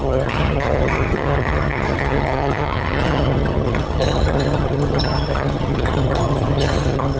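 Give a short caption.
Celluloid-type table tennis ball clicking off bats and the table.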